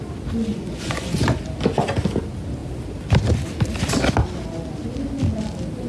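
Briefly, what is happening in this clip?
A sheet of lined paper being handled and swapped for another.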